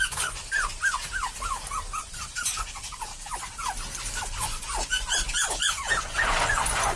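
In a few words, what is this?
dog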